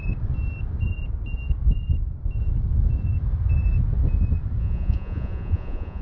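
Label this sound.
variometer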